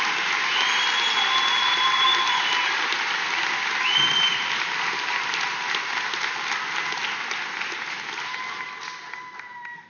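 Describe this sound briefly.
Audience applause for an award recipient.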